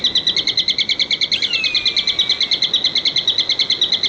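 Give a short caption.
Bird calls.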